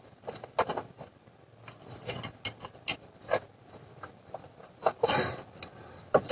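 A small pry tool clicking and scraping against the AC compressor clutch plate as it is worked around the edge to pry it off, with a slightly longer scrape about four and a half seconds in.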